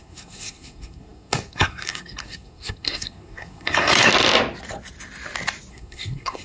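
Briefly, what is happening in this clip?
Paper and small plastic toy parts being handled on a table: scattered light clicks and two brief louder rustles.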